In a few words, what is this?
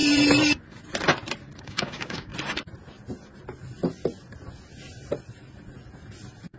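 electric scrub brush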